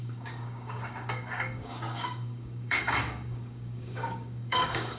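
Metal pots and pans clattering on a gas stovetop as they are moved and set down, with scattered clinks and two louder clanks, one about three seconds in and one near the end. A steady low hum runs underneath.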